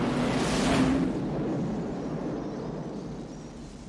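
A large film explosion of a hangar going up in a fireball: a heavy blast that peaks about a second in and then slowly dies away, cutting off abruptly at the very end.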